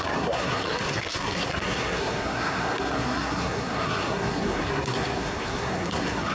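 Lake water trickling and lapping as a carp is lowered back into the margin, a steady low wash with a few faint ticks.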